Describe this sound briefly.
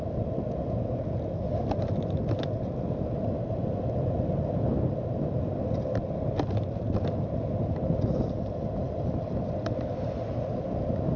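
Steady, dull rush of wind and tyre noise from a cyclocross bike rolling on tarmac at around 20 mph, picked up by a handlebar-mounted camera. Scattered small clicks and ticks come through on top.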